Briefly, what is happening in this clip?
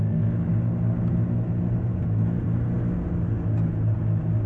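1980s Yamaha golf cart's two-stroke engine running steadily as the cart drives along, its carburetor freshly cleaned.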